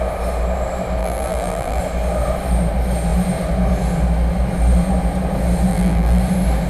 Zhonghe-Xinlu Line, Taipei City, Taiwan - Take in the MRT
3 November, ~08:00